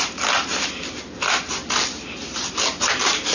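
Scissors snipping through sheets of paper, cutting strips: a dozen or so short, sharp snips at an uneven pace.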